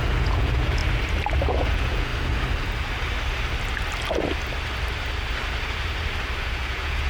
Kanaleneiland, Utrecht, The Netherlands - hydro ARK/MWK
hydrophones and stereo mic
June 2014